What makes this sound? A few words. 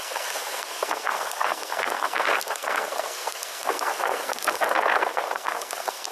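wind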